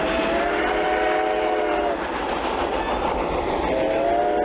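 Locomotive air horn sounding two long blasts, the second starting about four seconds in, over the steady low rumble of a passing train.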